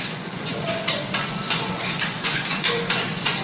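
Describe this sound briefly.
Metal spatulas clacking and scraping on a steel teppanyaki griddle, tossing and chopping fried rice over a steady sizzle.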